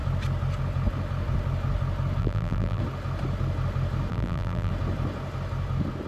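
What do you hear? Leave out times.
Pickup truck's engine idling steadily, heard from inside the cab.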